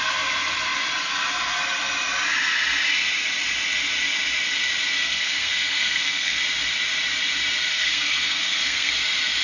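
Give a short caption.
Water from a garden hose nozzle rushing into a 1934 Ford radiator's top neck to flush it, with water pouring out of the bottom outlet.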